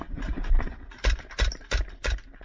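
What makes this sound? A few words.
airsoft pistol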